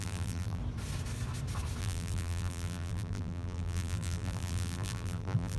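A small brush scrubbing furniture paste wax onto a wooden tabletop, a steady dry rubbing.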